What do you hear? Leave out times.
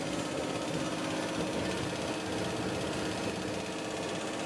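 Steady, loud din of metalworking machinery in a steel rod and wire workshop.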